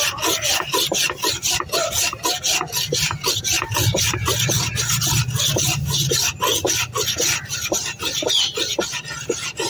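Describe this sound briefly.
A curved billhook blade (banana-cutting aruval) stroked rapidly back and forth against a wooden sharpening stick to hone its edge.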